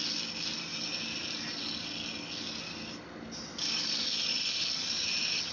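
A hand-held fidget spinner whirring as it spins after being flicked. It dies away a little after three seconds, then is flicked again and spins up louder.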